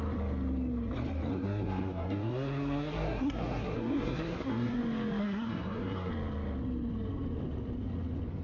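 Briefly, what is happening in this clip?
A swapped-in GM V8 truck engine with side-exit exhaust in a Volvo, driven hard through the gears of a manual gearbox: the engine note climbs again and again and drops back at each gear change.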